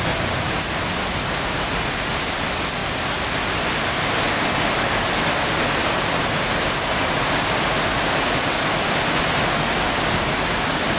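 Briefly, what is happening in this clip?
Heavy rain pouring steadily onto a road and pavement in a windy, typhoon-like storm: an even, unbroken hiss.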